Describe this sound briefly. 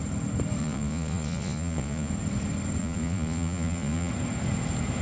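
A steady low mechanical hum, like a running engine, with a thin high whine held over it.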